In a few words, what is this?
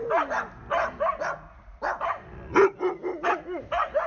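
dog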